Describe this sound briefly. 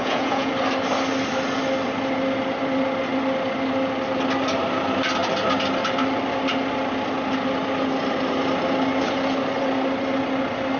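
A rubbish truck's engine and hydraulics running with a steady whine.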